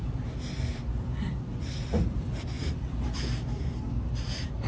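Sea otter nosing at aquarium glass: a series of short breathy snorts, about nine of them, over a low steady rumble.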